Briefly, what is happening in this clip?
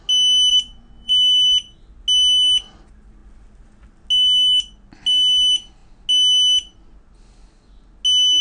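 X-Sense XS01-WT Wi-Fi smoke alarm sounding its alarm.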